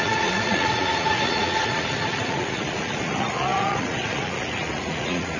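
Steady outdoor background noise with faint, distant murmuring voices. A thin high steady tone runs underneath and stops about one and a half seconds in.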